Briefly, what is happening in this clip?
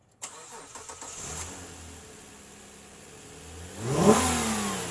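2004 Nissan Maxima's 3.5-litre V6 idling.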